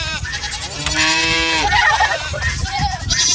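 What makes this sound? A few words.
goat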